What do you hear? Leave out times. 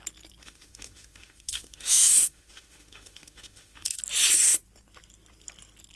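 Close-miked eating of soft cream-sauced spaghetti: chewing and slurping.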